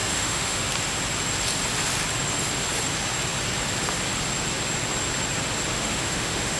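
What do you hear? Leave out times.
Steady outdoor background hiss with a thin, constant high-pitched whine and a few faint ticks.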